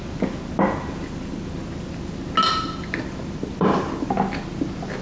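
Clinks and knocks against a glass baking dish of pasta: a sharp knock about a second in, a ringing glass clink about two and a half seconds in, and another sharp knock near four seconds.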